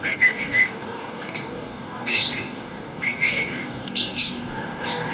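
Javan myna giving a run of short, separate chirps and calls, about half a dozen brief ones spread through the few seconds.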